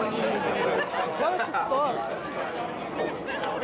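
Several people talking and calling out at once on an open field, their voices overlapping.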